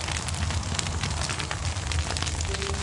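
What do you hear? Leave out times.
Pile of cut dry grass burning in open flames: dense crackling and popping over a low steady rumble.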